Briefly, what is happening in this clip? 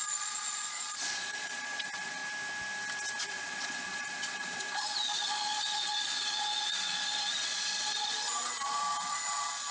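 Electric orbital car polisher with a foam pad running steadily on a painted door panel, a motor whine over a hiss.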